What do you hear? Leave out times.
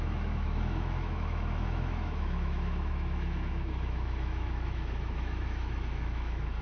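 Case 580 Super L backhoe's diesel engine running steadily with a low rumble, heard from the operator's seat.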